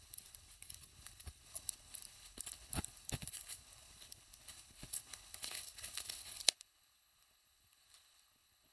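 Outdoor ambience with a low rumble and scattered small crackles, cut off by a sharp click about six and a half seconds in, after which only faint ticks remain.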